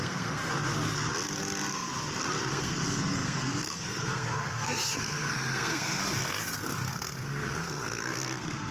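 Several motocross bike engines revving up and down, overlapping as the bikes race.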